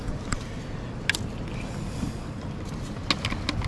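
A few small clicks and taps as a fishing rod is fastened into a rod holder with its strap, coming thicker near the end, over a steady low background rumble.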